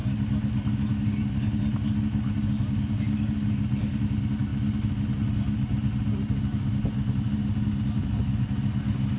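Motorcycle engines idling steadily while stopped at a traffic light, a low, even engine note with no revving.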